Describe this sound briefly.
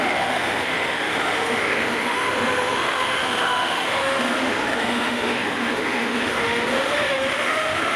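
Electric paint polisher with a foam waffle pad running against a motorcycle's painted fuel tank: a steady motor whine with the pad rubbing over the paint.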